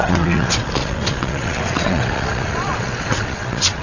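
Tennis balls knocking on an outdoor hard court as a ball machine feeds them: they bounce and are struck by a racket. There are about four sharp knocks, the loudest about two seconds in.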